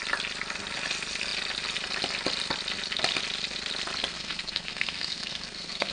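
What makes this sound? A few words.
frying fish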